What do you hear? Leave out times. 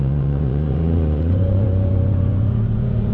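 Off-road vehicle's engine running while driving.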